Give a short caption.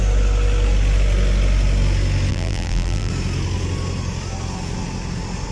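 A motor vehicle's engine running close by.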